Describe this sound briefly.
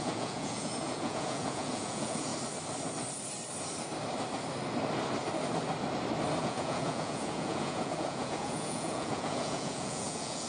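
A long container freight train's flatcars rolling past: steady wheel-on-rail noise with clicks as the wheels cross rail joints, and faint high-pitched wheel squeal now and then.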